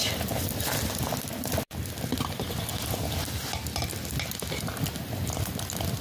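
Open wood fire crackling while a spoon stirs and scrapes in a metal pot set on the flames, with many short clicks and knocks.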